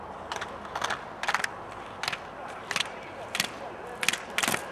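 A slalom skier's edges scraping hard snow in quick, rhythmic turns, one sharp scrape with each turn about every half to three-quarters of a second, with gate poles knocked aside as he passes. A steady hiss lies underneath.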